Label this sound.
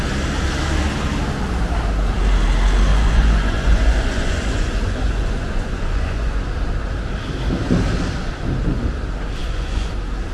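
wind noise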